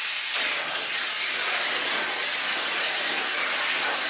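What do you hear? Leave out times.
Flow CNC water jet cutting an aluminium sheet: the high-pressure jet gives a loud, steady hiss.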